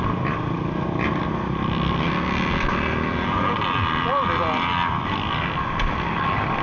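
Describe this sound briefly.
Motocross bike engine running at low revs under the rider, with other dirt bikes running and revving nearby.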